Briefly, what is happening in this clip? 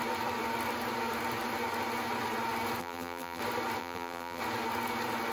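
Blendtec Total Blender running steadily on its Whole Juice program with a full jar of protein shake.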